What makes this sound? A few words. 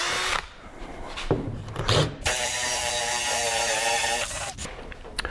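drill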